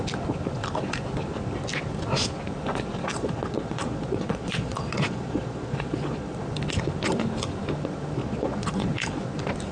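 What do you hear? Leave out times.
Close-miked mouth sounds of someone eating soft cream cake: wet chewing and lip smacks with irregular short, sharp clicks.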